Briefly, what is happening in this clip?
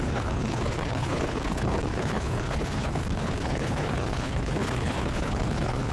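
Harley-Davidson Sportster Seventy-Two's 1200 cc V-twin running steadily at cruising speed, its exhaust pipes loud, with heavy wind noise on the microphone.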